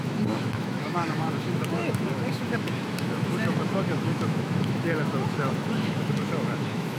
Neringos sav., Lithuania - Beach Volleyball
Recordist: Tornike Khutsishvili
Description: On the beach on a clear day. People talking, playing volleyball, waves and crickets in the background. Recorded with ZOOM H2N Handy Recorder.
29 July 2016, 16:20